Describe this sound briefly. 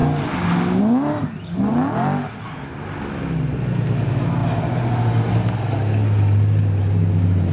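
Cars drifting: engines revving up and down again and again while the tyres squeal and skid.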